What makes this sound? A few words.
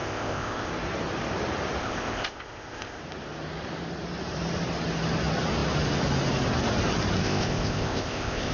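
river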